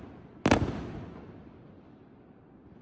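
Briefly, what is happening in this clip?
Aerial firework shells bursting overhead: about eight loud bangs at uneven intervals, some doubled, each rolling off in a long echo.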